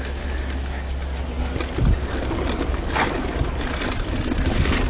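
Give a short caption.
Mountain bike riding over a wooden slatted boardwalk: tyres clattering across the planks and the bike rattling, with a few sharper knocks, over a low wind rumble on the microphone.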